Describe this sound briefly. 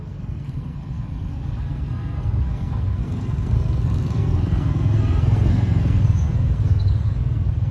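D19E diesel-electric locomotive approaching along the track, its low engine rumble growing steadily louder.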